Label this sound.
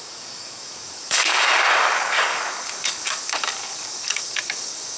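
rifle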